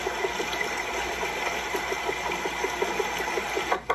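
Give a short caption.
Food-preparation sounds: a steady rasping, rubbing noise with a fast pulse.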